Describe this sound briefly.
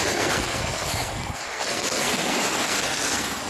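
Small lake waves washing onto a pebbly shore, swelling and fading several times, with wind buffeting the microphone.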